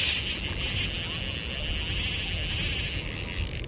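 Spinning reel's drag screaming as a big fish runs and pulls line off the spool: a steady, high-pitched rapid buzz that cuts out briefly near the end.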